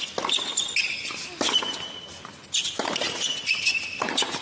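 Tennis rally on a hard court: four sharp racket strikes on the ball about a second and a quarter apart, with lighter ball bounces between them. Short high squeaks of players' shoes on the court come between the shots.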